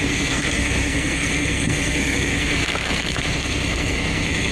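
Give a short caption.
A motor running steadily, a low even hum.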